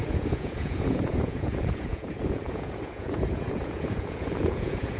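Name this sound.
wind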